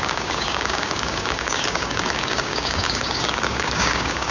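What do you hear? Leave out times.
Steady rain falling, a continuous hiss dotted with many small drop ticks, over a low rumble.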